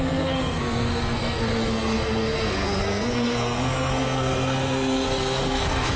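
Cinematic promo soundtrack: held low drone notes that step down in pitch about halfway, under a rising high whoosh that builds into a sudden hit at the end.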